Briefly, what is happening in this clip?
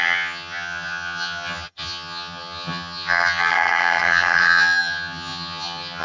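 Rooster crowing.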